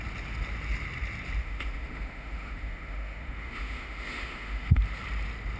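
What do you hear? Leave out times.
Choppy water sloshing and splashing against a sea kayak's hull under paddle strokes, with wind rumbling on the microphone.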